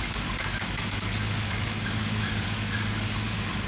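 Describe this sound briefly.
Sharp metallic clicks from hand work at a motorcycle's rear wheel hub and drum brake.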